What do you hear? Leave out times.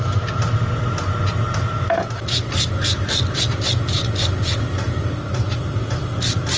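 Wire wool rubbing over a brass tank plate around its soldered-on studs, cleaning it ahead of soldering.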